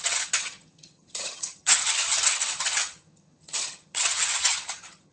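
Ice cubes clattering into a clear plastic blender cup in six separate bursts of rattling, some brief and some lasting about a second.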